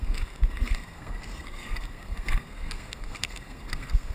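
Wind rumbling on an action camera's microphone as it is carried across a snowy field, with scattered faint clicks and crunches.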